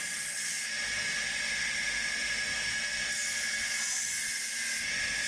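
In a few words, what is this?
sanding wheel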